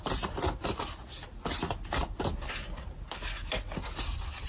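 Tarot cards being shuffled by hand: soft, irregular card clicks and rustles, several a second.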